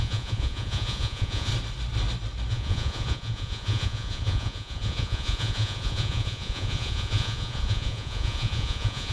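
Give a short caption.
Reading & Northern 425 steam locomotive running along the track, heard from right beside its boiler.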